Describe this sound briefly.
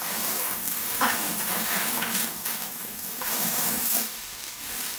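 A hand float scraping and swishing over the wet surface of a freshly poured concrete slab.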